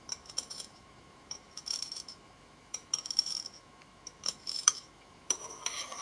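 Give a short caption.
Metal spoon stirring sugar and warm water in a ceramic bowl, scraping against the bottom and sides of the bowl while the sugar is not yet fully dissolved.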